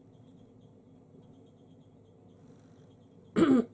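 A woman clearing her throat, a short loud burst near the end after a few seconds of quiet.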